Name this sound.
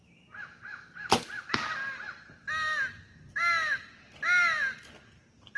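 compound bow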